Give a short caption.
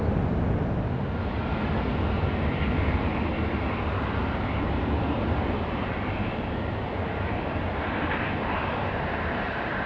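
Jet engine rumble of a departing airliner, fading as it climbs away, over steady airport background noise.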